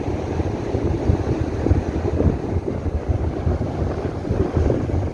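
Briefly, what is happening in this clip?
Wind buffeting the microphone in uneven gusts over the steady wash of ocean surf breaking on the beach.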